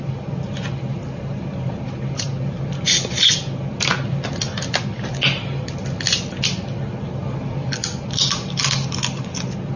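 Crab leg shells being cracked and snapped apart by hand: a series of sharp, irregular cracks and crackles, the loudest about three, five and eight seconds in. A steady low hum runs underneath.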